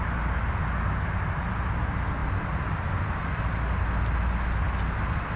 Petroleumhavenweg, Amsterdam, Nederland - Wasted Sound Alkion
With the wasted sounds project I am searching for sounds that are unheard or considered as noise.
Noord-Holland, Nederland, 6 November 2019